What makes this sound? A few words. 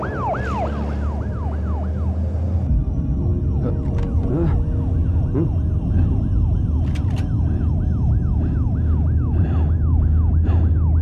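police siren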